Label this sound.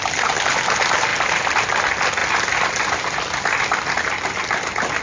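applause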